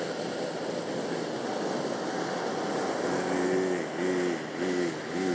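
Steady roar of ocean surf breaking on the beach under the drone of a plucked tambura. About three seconds in, a man's voice comes back in, singing quick, oscillating Carnatic phrases in raga Bhairavi.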